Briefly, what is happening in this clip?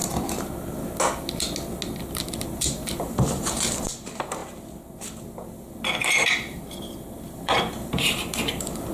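LEGO plastic bricks clicking and clattering as pieces are handled and pressed together onto a model, in scattered sharp clicks, some in quick runs.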